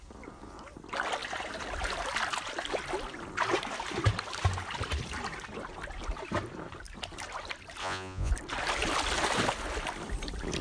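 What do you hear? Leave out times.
A person splashing and dabbling in swimming-pool water: uneven bursts of splashing and trickling with quieter lulls between them.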